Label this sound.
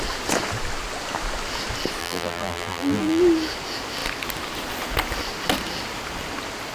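voice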